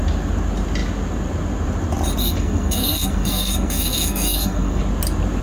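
A tiny metal spoon scraping across the bottom of a miniature iron kadai as oil is spread, in about five short scratchy strokes around the middle, with a light click near the start.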